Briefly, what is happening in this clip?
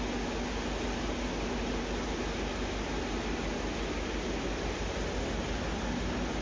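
Tea-processing machinery running in a factory hall: a steady, loud mechanical drone of electric motors and belt drives with a low hum.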